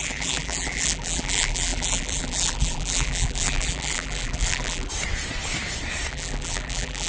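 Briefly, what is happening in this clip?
Hand-held plastic balloon pumps inflating long rocket balloons, with a puff of air on each quick, even stroke.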